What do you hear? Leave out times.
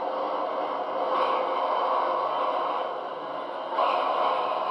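Gauge 0 model train running along the layout track: a steady mechanical rolling and motor noise.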